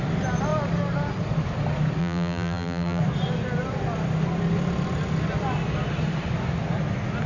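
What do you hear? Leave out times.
Busy roadside traffic with people talking.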